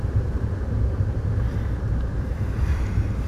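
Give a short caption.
Steady low rumble of an Amtrak Superliner passenger car rolling along the track, heard from inside the coach, with a few faint clicks.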